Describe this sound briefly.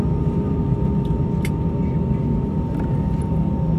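Airbus A320 cabin noise while taxiing: a steady low rumble from its IAE V2500 engines at idle.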